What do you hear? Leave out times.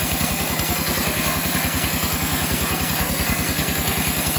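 Homemade band sawmill running steadily under load as its band blade cuts lengthwise through a mahogany beam, a continuous engine-like drone with a fast even pulse.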